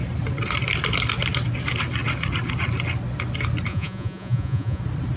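Toothed paint comb scraping across the canvas and wet acrylic paint: a fast run of scratchy ticks starting about half a second in and lasting about three and a half seconds, thinning out before it stops. A low steady hum sits underneath.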